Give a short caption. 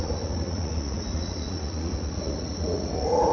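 A steady, high-pitched insect drone from the tropical forest.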